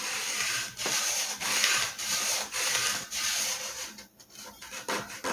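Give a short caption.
Sharpie-inked wooden popsicle stick rubbed along the joint between a plywood fin and a model rocket body tube, in long scratchy strokes with short pauses between them.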